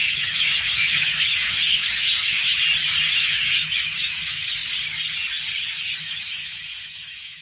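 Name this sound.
insects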